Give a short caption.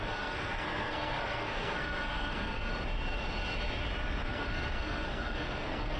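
Boeing 767 freighter's twin turbofan engines whining steadily at low power.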